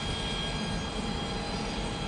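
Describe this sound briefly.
Antonov An-225 Mriya's six turbofan engines at climb power as the aircraft climbs away.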